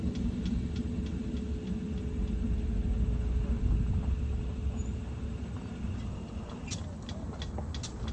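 Low rumble of a freight train that has just passed, running on down the line. Faint regular clicks about three a second sound over it, with a few sharper clicks over the last few seconds.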